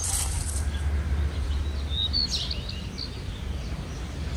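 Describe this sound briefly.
Outdoor ambience of birds chirping and calling, with a low rumble that comes and goes.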